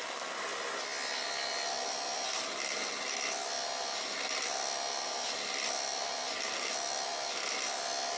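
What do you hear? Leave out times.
Battery-powered electric eraser running steadily with a small motor's whine. It makes short louder strokes over and over as the spinning eraser tip is drawn across airbrushed card, lifting paint in fine hair-like lines.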